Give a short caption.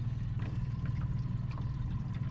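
Mercury outboard motor running steadily as the boat travels, a loud low drone.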